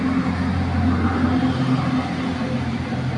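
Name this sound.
engine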